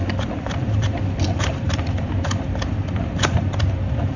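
Scattered small metallic clicks and taps from steel adapter parts of an injector extractor being threaded together and handled by hand, over a low steady hum.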